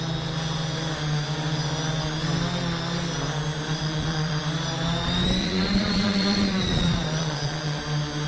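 Hexacopter's six brushless motors and 11-inch propellers in flight, a steady buzzing hum picked up by the onboard camera. About halfway through, the pitch rises for a couple of seconds as the motors speed up, then settles back.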